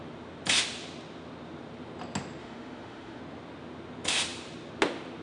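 Two short blasts of compressed air from an air hose nozzle into a frozen aluminum brake cylinder, blowing pressure behind the seized steel piston after the cylinder has been heated and quenched. The first blast comes about half a second in and the second about three and a half seconds in, with a sharp click between them and another just after the second.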